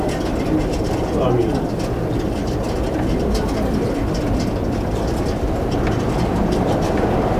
Wieliczka, Poland - Salt Mine Lift
Gmina Wieliczka, Poland, 4 August 2012